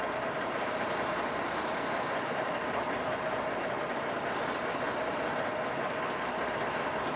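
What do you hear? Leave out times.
Fishing boat's engine running steadily, heard inside the cabin as a constant drone with a steady hum.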